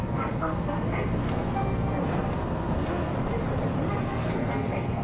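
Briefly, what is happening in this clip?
A 1996 Hino Blue Ribbon KC-RU1JJCA route bus driving, heard from inside the cabin: a steady low engine and running drone, with short, scattered higher-pitched sounds over it.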